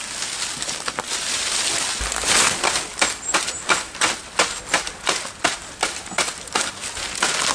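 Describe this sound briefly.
Reed being handled and rustling.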